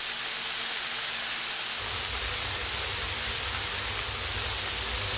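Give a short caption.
Smashed ground-beef patties sizzling on a hot flat-top griddle: a steady frying hiss.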